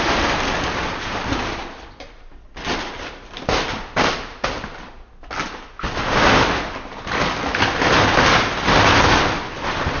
Krügerstraße, Mannheim, Deutschland - Clean-up work in a storage building
A person taking down a large (approx. 5 x 3 x 3 meter) bubble tent that was used for storing items in a nitrogen atmosphere. The bubble material (aluminum compound material) is cut to pieces, folded up and placed on a pallet truck with which it is pulled away later on. Floor protection from PVC Material is rolled up. Some parts made of wooden bars are dismantled. The space is cleaned with a broom, the waste taken out and the area is locked. Binaural recording. Recorded with a Sound Devices 702 field recorder and a modified Crown - SASS setup incorporating two Sennheiser mkh 20 microphones.